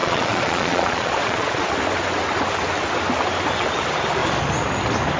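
Shallow stream rushing and splashing over rocks, a steady even noise.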